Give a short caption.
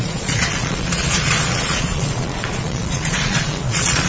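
Dry, soft red dirt being crushed and crumbled by hand, clumps breaking into powder and loose soil trickling through the fingers in soft, irregular crunches and rustles.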